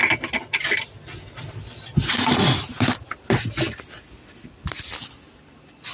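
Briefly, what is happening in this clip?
Handling noise from a phone being moved about.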